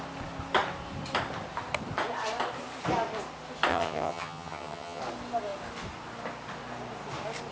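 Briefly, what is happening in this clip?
A table tennis rally.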